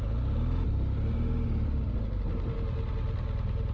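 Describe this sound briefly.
BMW R 1200 GS boxer-twin motorcycle engine running steadily at low revs.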